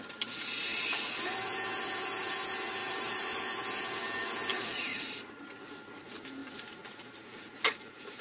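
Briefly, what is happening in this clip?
Handful of wood shavings pressed against a cherry-wood goblet spinning on a wood lathe, burnishing the finish.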